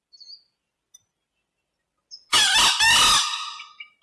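Green junglefowl cock crowing once, a loud short call in two parts about two and a half seconds in, fading after about a second.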